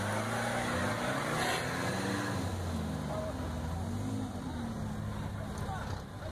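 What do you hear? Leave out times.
Troller 4x4's engine revving up and down under load as it struggles through deep mud, the pitch rising and falling several times over a churning noise.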